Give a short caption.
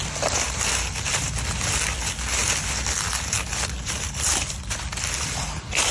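Dry fallen beech leaves rustling and crunching in irregular bursts as a hand rummages through the leaf litter and handles mushrooms.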